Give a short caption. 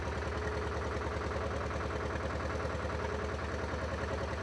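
Fishing boat's engine running steadily under way, a fast even throb with no change in speed.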